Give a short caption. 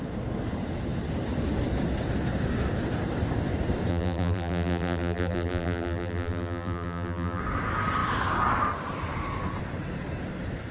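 Double-stack intermodal freight cars rolling past: a steady rumble of steel wheels on rail with some clickety-clack.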